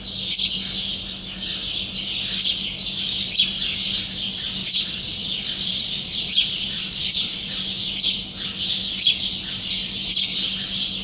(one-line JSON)
{"title": "derb el horra, Fès, Morocco - Ryad Salama", "date": "2018-03-27 06:30:00", "description": "Oiseaux dans la cour du riad.", "latitude": "34.06", "longitude": "-4.98", "altitude": "353", "timezone": "Africa/Casablanca"}